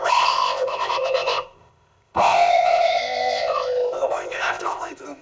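A man screaming and yelling in excitement, his voice pitched very high; after a brief silence a long cry slides steadily downward in pitch.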